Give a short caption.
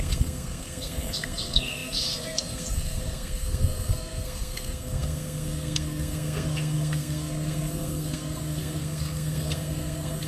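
Bow-mounted electric trolling motor of a bass boat running with a steady hum.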